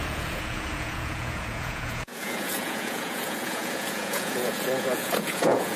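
Steady low rumble of road vehicle noise that cuts off abruptly a little over two seconds in. It is followed by several people talking in the background.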